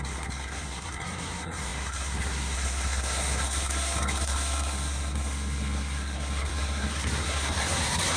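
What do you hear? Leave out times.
A class 158 diesel multiple unit's underfloor diesel engines running under power as the train pulls out. It makes a steady low drone.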